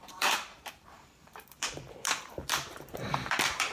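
Thin plastic water bottle crackling and clicking as it is squeezed and worked by hand, with a stick pushed through its holes: one sharp crack about half a second in, then a quick run of crackles in the second half.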